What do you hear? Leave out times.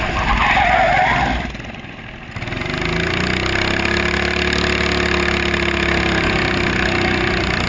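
Racing kart engine running at speed on a circuit, heard onboard.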